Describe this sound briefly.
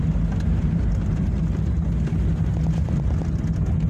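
Motor vehicle engine running at a steady speed: a low, even hum over a rush of wind and road noise, as heard from the moving vehicle.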